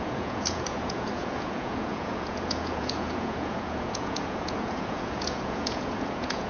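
Light, irregular clicks and taps of small plastic model-kit parts being handled and pressed together, peg into hole, over a steady background hiss.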